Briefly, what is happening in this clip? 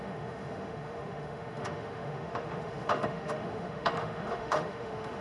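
A small spanner clicks and taps on the brass gas jet fittings of a gas stove's burner valves as the jets are tightened.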